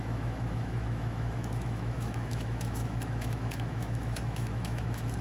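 Holographic tarot deck being shuffled by hand: a soft patter of cards sliding against each other with scattered light clicks, over a steady low hum.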